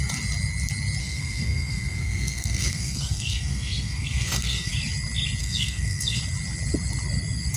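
Rural pond-side ambience: a steady high-pitched insect drone throughout, a few short, falling bird chirps in the middle, and a low rumble of wind on the microphone.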